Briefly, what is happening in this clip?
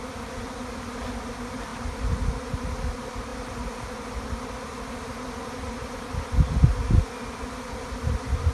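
Honeybee swarm buzzing around the bait hive it is moving into: a steady hum of many bees on one low pitch with its overtones.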